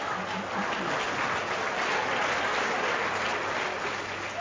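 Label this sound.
audience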